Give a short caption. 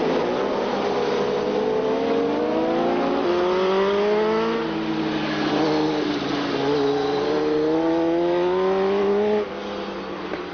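Superbike racing motorcycle engines revving hard as the bikes pass, their pitch climbing and falling again and again.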